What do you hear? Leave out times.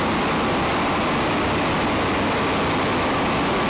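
Large standby generator set running steadily: a loud, constant engine drone with a low hum, heard close to the enclosure while it supplies power during a mains outage.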